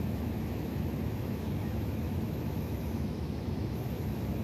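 Cessna 172's piston engine and propeller running steadily in cruise flight, heard inside the cabin.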